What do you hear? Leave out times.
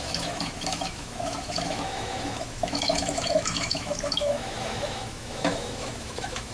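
Sparkolloid fining solution poured into a glass carboy of wine, trickling and splashing into the liquid on and off.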